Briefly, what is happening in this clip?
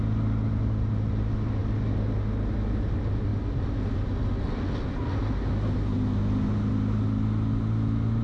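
Benelli TRK502X's parallel-twin engine running under way, its note climbing slowly.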